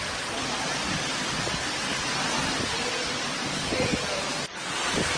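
Steady rushing noise of water and wind on the microphone, with faint voices. The sound drops out briefly just before four and a half seconds in, then the rushing returns with a few short louder gusts or splashes.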